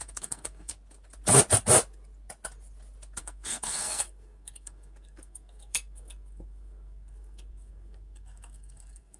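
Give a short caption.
Handling noises from a vacuum cleaner motor being taken apart by hand.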